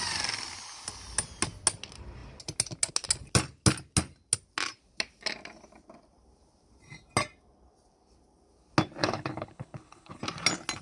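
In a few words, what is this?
drill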